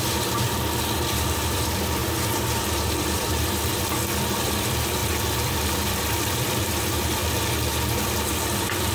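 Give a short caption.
Pork in red curry paste frying in a nonstick wok with a steady sizzle, stirred now and then with a wooden spatula.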